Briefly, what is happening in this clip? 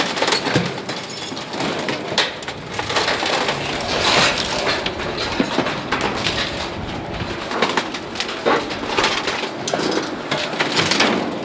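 Spiked compression roller of a Bergmann Roll-Packer RPM 7700 rolling over mixed waste and cardboard in an open container, crushing it: continuous cracking, splintering and crunching full of sharp snaps.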